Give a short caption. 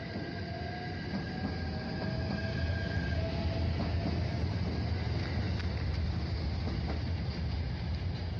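Shinano Railway SR1 series four-car electric train pulling out and accelerating past the platform.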